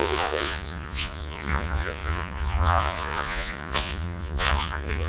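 Kayak paddle working the water, with water trickling and dripping off the blade, and two sharp clicks in the second half.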